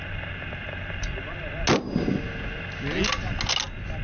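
A single shot from a bolt-action precision rifle about two seconds in, sharp and the loudest sound, over a steady background. A few short clicks and a faint voice follow near the end.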